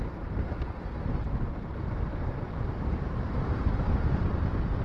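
Wind buffeting the microphone of a moving motorcycle, a loud, steady rumble mixed with engine and road noise that grows slightly louder.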